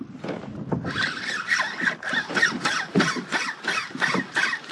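Spinning reel cranked quickly while jigging, a steady rhythmic clicking of about four strokes a second that starts about a second in.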